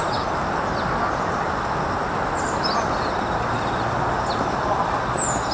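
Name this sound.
bird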